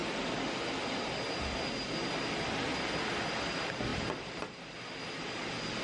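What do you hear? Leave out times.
Steady rushing machine noise, like air from a blower.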